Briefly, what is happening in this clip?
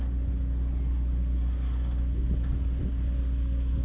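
A motor's steady low hum at a constant pitch, typical of a boat engine idling, with a few brief rustles over it.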